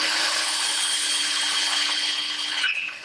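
Cordless drill with a 6 mm bit boring dry through an outboard's aluminium anti-ventilation plate. A brief burst comes first, then a steady run at an even pitch for nearly three seconds. It stops, and the drill starts again near the end.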